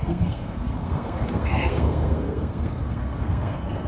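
Wind buffeting a phone's microphone: an uneven low rumble that rises and falls.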